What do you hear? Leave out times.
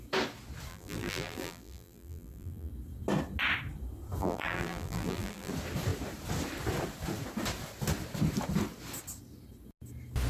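Pool shots: sharp clicks of the cue tip on the cue ball and of ball striking ball.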